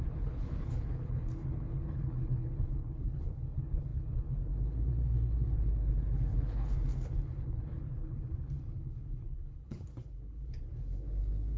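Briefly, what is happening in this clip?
Car on the move: a steady low road rumble, with a few faint, short clicks through it.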